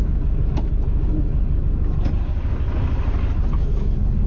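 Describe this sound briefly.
A van's engine running steadily, heard from inside the cab as it is driven, with a deep rumble and a few light clicks and rattles.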